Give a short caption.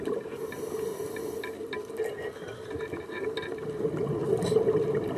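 Underwater sound of a scuba diver breathing through a regulator: several bursts of exhaled bubbles rushing past the camera housing, over a steady hum, with a few sharp clicks between.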